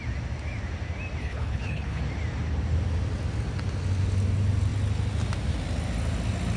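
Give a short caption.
Low rumble of road traffic.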